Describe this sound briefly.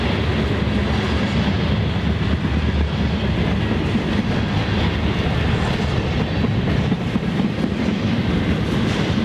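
Freight cars (covered hoppers and boxcars) rolling past on the rails: a loud, steady rumble of steel wheels on track.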